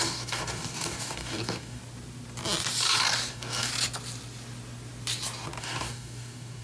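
Paper picture-book page being turned by hand: the paper rustles and slides in several strokes, loudest about three seconds in, over a low steady hum.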